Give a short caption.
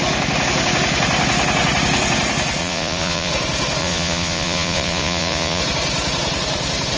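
Homemade bandsaw sawmill running steadily, its blade ripping a teak log with sawdust spraying.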